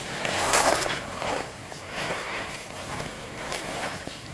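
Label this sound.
footsteps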